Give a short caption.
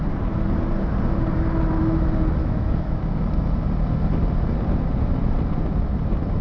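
Kawasaki Versys 650's parallel-twin engine running steadily at highway cruising speed, with a constant low hum and heavy wind rumble on the microphone.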